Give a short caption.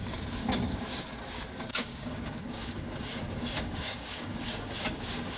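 A 1972 Chevrolet Monte Carlo's starter cranking the engine, which turns over without starting.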